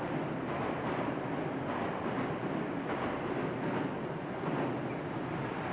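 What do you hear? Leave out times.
A train running on nearby tracks, a steady loud noise with wheels clattering on the rails, heard over city street noise.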